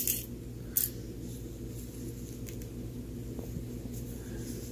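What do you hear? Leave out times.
Cloth rustling as hands fold and smooth a length of fabric on a table.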